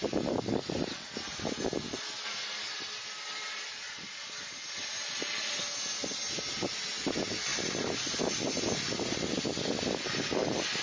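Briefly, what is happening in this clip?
ALZRC 450-size electric RC helicopter in flight, its brushless motor and rotor giving a steady high whine.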